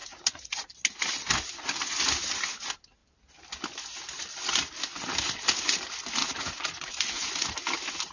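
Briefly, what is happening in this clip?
Plastic packaging crinkling and rustling as hands handle and open it, going in fits and starts with a few brief pauses.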